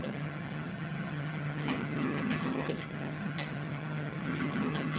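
Gas wok burner running with a steady loud rumble under a large steel wok, while a metal ladle stirs crab pieces in it with several sharp clanks against the pan.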